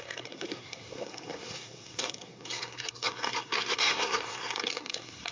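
Rustling and crinkling of bait packaging, with scattered small clicks and knocks, as hard 8mm fishing pellets are fetched from a tackle side tray. One loud burst of rustling noise lasts about half a second near the end.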